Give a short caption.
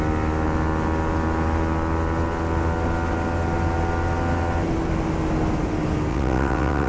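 Yamaha R15 V3's single-cylinder engine running under way.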